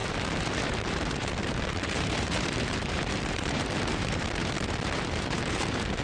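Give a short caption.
Steady wind rush on the microphone of a motorcycle rider moving at road speed, over the hum of the BMW's engine and tyres on the road.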